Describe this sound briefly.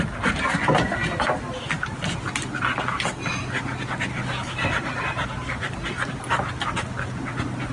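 Two dogs play-wrestling, with panting and scattered sharp clicks and scuffs from their mouths and paws, over a steady low hum.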